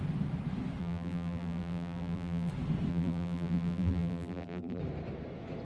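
Steady low rumble inside a passenger carriage of the NSW XPT train running along the track, with a few faint light clicks.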